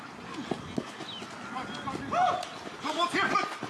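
Several people's voices shouting and calling out across an open field, loudest in the second half, with a couple of short knocks about a second in.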